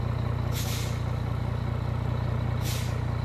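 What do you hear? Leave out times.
Scania semi-truck's diesel engine running steadily with a deep drone as it works to pull a loaded trailer out of mud.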